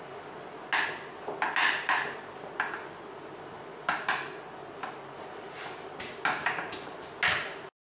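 A wooden rolling pin knocking and clacking on a worktop as a sheet of pasta dough is rolled up around it: about ten sharp knocks in uneven clusters over a faint steady hum, cutting off abruptly near the end.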